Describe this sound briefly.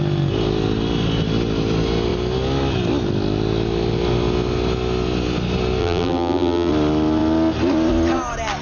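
Pit bike's small single-cylinder engine revving up and down hard on the throttle, its pitch rising and falling again and again as the rider accelerates out of corners and backs off into the next.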